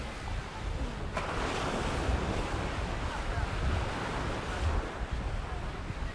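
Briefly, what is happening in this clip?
Sea surf washing onto a sandy beach, with wind buffeting the microphone in a low rumble.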